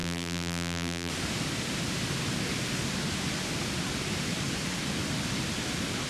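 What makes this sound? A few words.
floodwater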